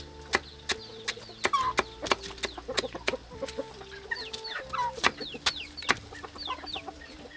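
Chickens clucking, with many short, high, falling peeps, over a run of sharp knocks about two to three a second.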